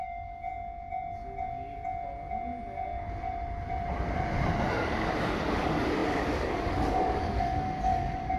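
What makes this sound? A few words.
crossing bell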